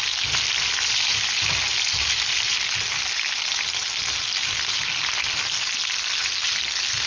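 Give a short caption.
Chorizo pieces frying in rendered fat in a skillet over medium-high heat: a steady, even sizzle, with a spatula now and then knocking and scraping in the pan as the pieces are stirred.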